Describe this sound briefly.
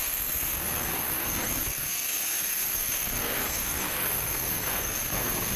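Steady industrial machine noise: a constant loud hiss with several high, steady whining tones above it.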